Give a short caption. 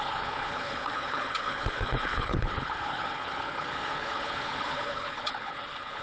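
Rental go-kart engine heard from on board while driving laps, its note rising and falling with the throttle through the corners.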